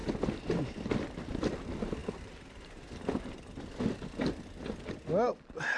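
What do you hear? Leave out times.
Loaded bikepacking mountain bike rattling and clattering over rocks and roots on a rough downhill trail, with a continuous jumble of knocks and wind rush on the handlebar-mounted camera.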